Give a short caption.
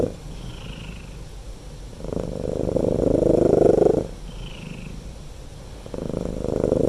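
Domestic cat purring loudly close up, in a slow rhythm of about eight long swells.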